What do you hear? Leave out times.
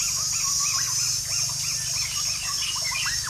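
Outdoor forest ambience.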